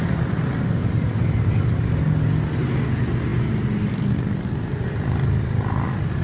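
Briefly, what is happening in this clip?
Motorcycles riding past one after another, engines running steadily, with several louder pass-bys as individual bikes go by.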